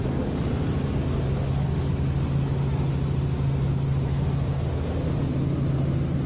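Helicopter engine and rotor noise heard from inside the cabin: a loud, steady drone with a strong low hum.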